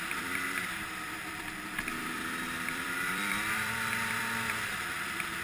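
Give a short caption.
Yamaha Blaster ATV's two-stroke single-cylinder engine under way.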